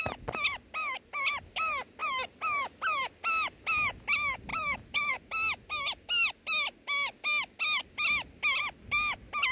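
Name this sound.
roller chick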